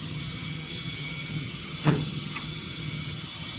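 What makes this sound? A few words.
machinery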